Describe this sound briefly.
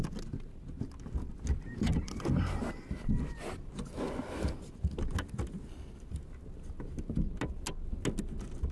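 Plastic clicks, taps and rubbing as the Audi's third brake light housing is handled and pressed into its clips along the rear window, with a few short squeaks.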